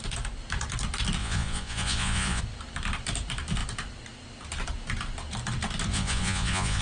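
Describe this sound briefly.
Typing on a computer keyboard.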